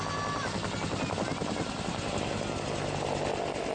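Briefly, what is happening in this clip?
AH-1W SuperCobra attack helicopter flying low past. Its two-bladed main rotor beats in a fast, even rhythm over the steady hum of its turbine engines.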